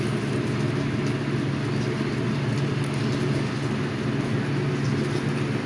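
A steady low hum of room background noise, with a few faint light rustles and ticks over it.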